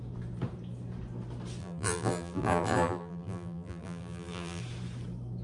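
Kitchenware clattering: a quick cluster of sharp clinks and knocks about halfway through, over a steady low hum.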